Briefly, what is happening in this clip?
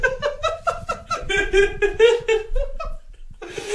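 Laughter after a punchline.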